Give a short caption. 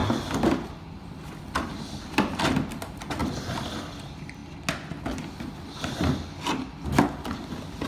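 Irregular clicks, taps and rustles of stiff clear plastic toy packaging being handled and cut with scissors.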